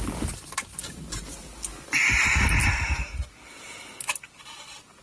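Handling noise from interior car trim being refitted: light knocks and rustling, with a louder scraping noise about two seconds in that lasts around a second.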